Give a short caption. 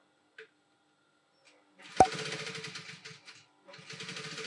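Industrial lockstitch sewing machine stitching fabric in four short runs.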